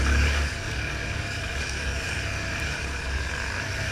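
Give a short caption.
Yamaha Fazer 250's single-cylinder engine on a ride through slow wet-road traffic, swelling in low surges several times as it pulls away, under a steady hiss of wind and wet tarmac.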